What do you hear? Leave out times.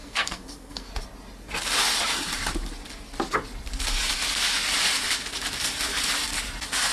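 Bubble wrap crinkling and rustling as it is pulled open and unwrapped from a small phone.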